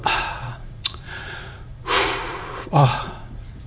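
A man's dramatic, theatrical sigh: a long breathy exhale about two seconds in, followed by a short spoken "oh".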